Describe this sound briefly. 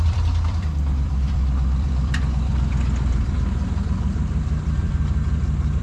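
Square-body pickup plow truck's engine running as it pushes snow, rising and falling in pitch a few times as it revs and changes direction.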